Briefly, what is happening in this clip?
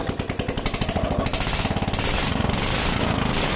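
Kawasaki FE350D single-cylinder petrol engine running with its firing pulses clearly heard.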